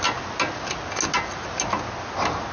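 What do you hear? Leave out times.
About a dozen sharp metallic clicks at uneven intervals, some in quick pairs, from a socket ratchet turning out a rear brake caliper slide bolt.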